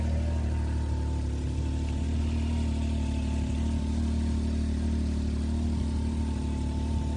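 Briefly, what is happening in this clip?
Can-Am side-by-side's engine idling steadily at an even pitch.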